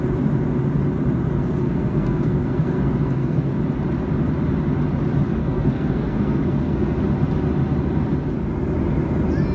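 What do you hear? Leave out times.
Steady low roar of a Boeing 737-800 cabin in flight: engine and airflow noise heard from a window seat.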